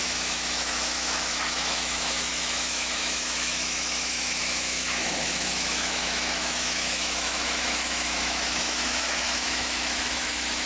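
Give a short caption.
Ferrex petrol pressure washer running steadily, its engine hum under the constant hiss of the high-pressure water jet striking concrete steps and paving.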